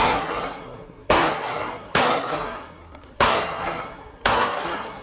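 Five pistol shots about a second apart, each one fading out over roughly a second after the crack.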